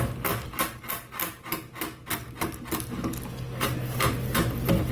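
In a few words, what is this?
circular saw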